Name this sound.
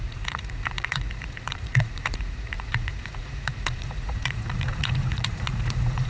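rain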